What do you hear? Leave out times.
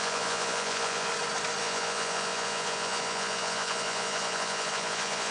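Farm tractor's diesel engine running steadily under load as it pulls a Kobashi levee-plastering machine, whose rotor churns and packs mud into the paddy bank.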